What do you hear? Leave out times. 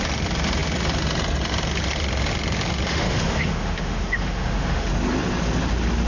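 Fournier RF-5 motor glider's engine running at low power while the aircraft rolls and taxis after landing, heard from inside the cockpit along with the rumble of the wheel on the tarmac.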